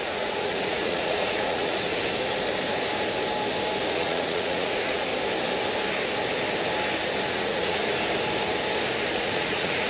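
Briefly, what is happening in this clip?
Jet airliner engines running steadily.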